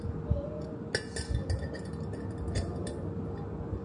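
Glass clip-top storage jar being closed: the glass lid and wire clamp clink against the jar several times as the lid is set on and pressed down, with the strongest clink about a second in.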